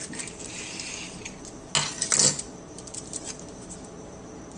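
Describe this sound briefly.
Knife slicing a raw red bell pepper: light crisp cuts and soft taps of the blade on the counter.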